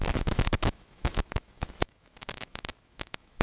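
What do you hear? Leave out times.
Irregular clusters of loud crackling clicks.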